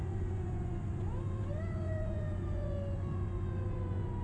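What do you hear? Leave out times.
A fire truck's diesel engine and road noise run steadily as it drives.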